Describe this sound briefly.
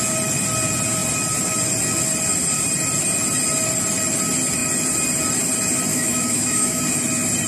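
Jet airliner noise on the apron.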